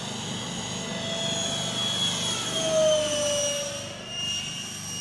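Electric ducted-fan whine of a radio-controlled Eurofighter model jet in flight, a high whine that bends up and down in pitch as it manoeuvres, loudest about three seconds in and falling a little after.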